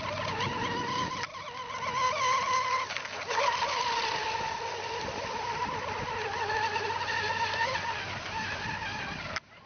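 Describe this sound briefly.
A 1/8-scale RC hydroplane's motor running at full speed across the water. It makes a high-pitched whine whose pitch wavers up and down as the boat runs and turns.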